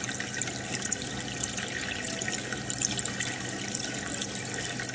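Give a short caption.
Aquarium water bubbling steadily from an air stone and filter, full of small popping ticks from bursting bubbles, over a faint low hum.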